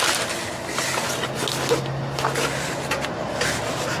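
A large diamond-painting canvas with its clear plastic cover being handled and laid flat on a table: a loud rustle of the sheet at the start, then scattered light crinkles and taps as it settles.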